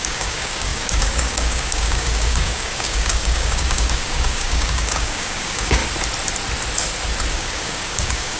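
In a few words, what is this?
computer keyboard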